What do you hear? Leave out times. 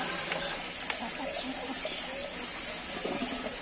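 Water running and trickling in a backyard aquaponics system, with a few sharp clicks and knocks scattered through and birds calling in the background.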